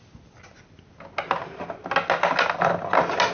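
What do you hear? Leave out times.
Hard plastic doll knocking and rubbing against a plastic toy bed as it is moved about by hand.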